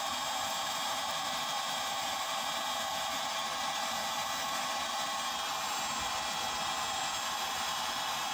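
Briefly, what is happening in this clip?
Handheld electric heat gun running, its fan blowing a steady rush of air with a faint motor whine.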